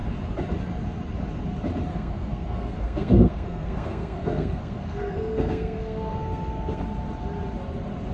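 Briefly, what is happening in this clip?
JR 313-series electric train running, heard from inside the driver's cab: a steady rumble of wheels on rail with a few sharp knocks now and then.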